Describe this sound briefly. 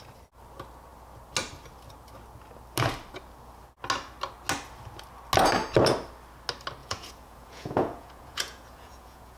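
Irregular metallic clicks and knocks of nuts, bolts, washers and cable lugs being handled while a winch solenoid box is unbolted by hand.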